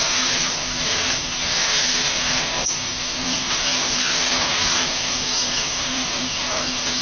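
Outdoor ambience picked up by a live webcam microphone: a steady electrical hum under a constant hiss, with soft scratchy noises every second or so and one short high chirp about two and a half seconds in.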